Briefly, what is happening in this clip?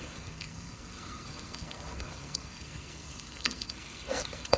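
Mostly quiet, with handling noise from the phone being turned around.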